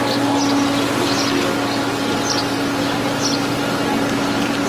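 Outdoor street ambience: a steady low hum, with short high chirps of small birds every second or so.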